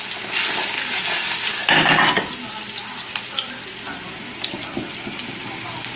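Panko-breaded cutlets frying in oil in a pan over a moderate flame: a steady sizzle with scattered small pops, and a brief louder burst about two seconds in.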